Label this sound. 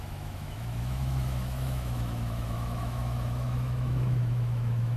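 car engine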